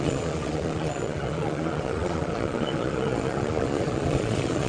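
Steady low background rumble with no single event standing out.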